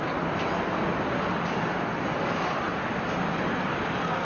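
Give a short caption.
Steady din of a car assembly-line floor: an even wash of machinery and workshop noise with faint steady high-pitched whines, unchanging throughout.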